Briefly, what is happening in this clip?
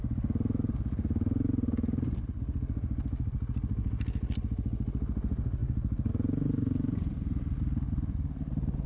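Motor vehicle engine running under load.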